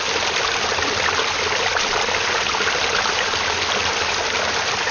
Sound effects > Natural elements and explosions
Creek in the mountains
A stream in the mountains of Crimea Recorded using Tascam Portacapture X8
creek, river, stream, water